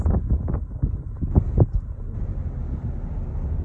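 A vehicle driving on a paved road, with a steady low engine and road rumble and wind buffeting the microphone. Two short knocks come close together about one and a half seconds in.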